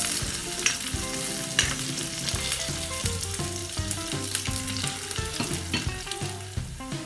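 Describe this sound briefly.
Sliced cabbage and onion sizzling in hot oil in a wok as a wooden spatula stirs and tosses them.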